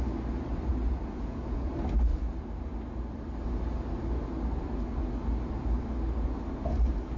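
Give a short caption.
Steady low road rumble of a car driving at speed, with three or four short thumps.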